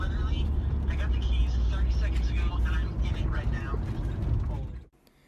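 Road noise inside a moving van's cabin: a steady low rumble of engine and tyres under voices, which cuts off suddenly near the end.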